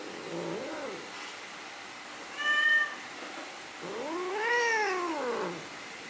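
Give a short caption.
Domestic cat meowing several times while being groomed.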